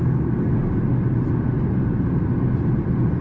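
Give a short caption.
Steady cabin noise inside a Boeing 737 MAX 8 in flight: an even, deep rumble of its CFM LEAP-1B engines and the airflow past the fuselage, with a few faint steady hums.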